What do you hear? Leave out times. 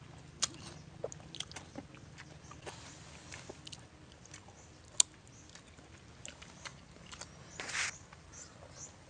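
Someone eating stir-fried balut with tamarind sauce from a plate: scattered clicks and taps of a spoon against the dishes and soft chewing.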